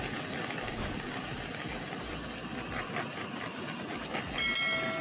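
Steady rushing roar of a jet of flame burning over a scooter carburetor body. A brief high ringing tone shows about four and a half seconds in.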